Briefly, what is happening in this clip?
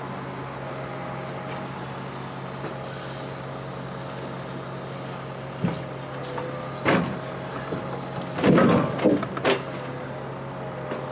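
Timber truck's diesel engine running steadily while its truck-mounted loader crane works, with a tone that wavers up and down in pitch as the crane moves.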